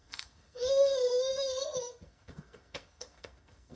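A toddler's long, high-pitched wordless call, held for about a second and a half, with a few faint taps before and after it.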